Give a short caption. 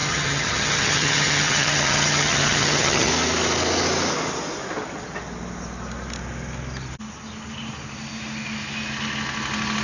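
Heavy diesel trucks driving past one after another, engines running and tyres on the road.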